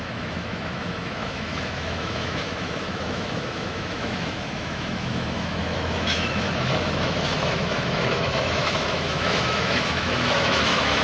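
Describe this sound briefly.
Tractor engine running under load while driving a rear-mounted rotary implement that shreds dry palm fronds and churns soil.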